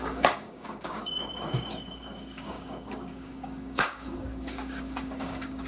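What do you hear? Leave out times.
Steady hum of restaurant kitchen equipment, with a few sharp slaps and knocks as naan dough is handled and shaped by hand.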